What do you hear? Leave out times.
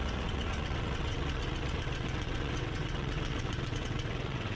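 Briggs & Stratton 12 hp Intek OHV single-cylinder snowblower engine firing up and running fast and steady with a rapid even beat. It now runs under its own power because the rocker arm is reattached, so the valves open and compression is restored.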